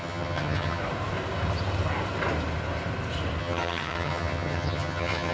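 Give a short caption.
Demolition excavator's diesel engine running steadily while its hydraulic demolition jaws work the concrete and masonry of the building.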